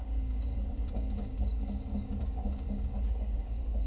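Hyundai Robex 220-9A LC excavator's diesel engine and hydraulics running steadily, heard from inside the cab as a deep, loud rumble.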